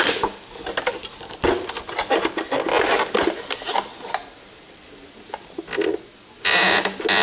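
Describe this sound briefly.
Handling noise: irregular knocks, rubs and clicks as a plastic sewing machine and its black power-cord plug are moved and turned about by hand.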